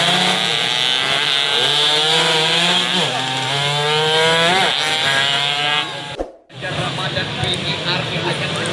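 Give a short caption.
Several two-stroke 120–130 cc underbone racing motorcycles revving hard as they pass, their high, buzzing engine notes rising and falling as riders shift and brake through a chicane.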